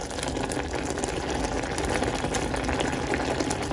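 Blueberries boiling hard in their own juice in a glass saucepan: a steady bubbling with many small pops. The berries are cooking down to give up their water and thicken.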